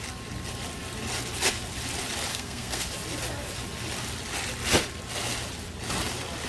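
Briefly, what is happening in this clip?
Hot oil sizzling steadily as a batch of Korean fish cake (eomuk) sticks deep-fries in a stainless steel fryer.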